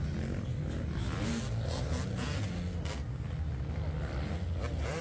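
Several off-road motocross bikes racing on a sand track, their engines revving up and down as the riders work the throttle over the jumps.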